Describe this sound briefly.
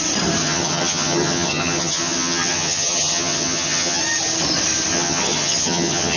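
Pressure cooker production line machinery running: a steady mechanical hiss and hum with irregular knocks from the presses and forming machines.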